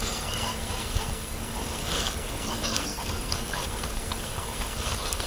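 Outdoor ambience with a few short, high-pitched bird calls, one near the start and another about two and a half seconds in, over faint scattered ticks and rustling.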